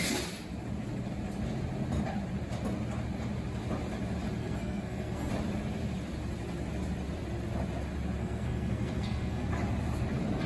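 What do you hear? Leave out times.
Recycling truck's diesel engine running steadily.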